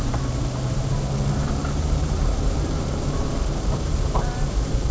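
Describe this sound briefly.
Steady low rumble of a car's engine and tyres on a wet road, heard from inside the cabin while driving slowly.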